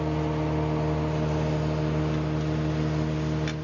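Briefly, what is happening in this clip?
Case IH 600 silage blower, driven by a John Deere 4430 tractor, running at constant speed as chopped corn silage is blown up the pipe into the silo: a loud, steady, even-pitched machine drone.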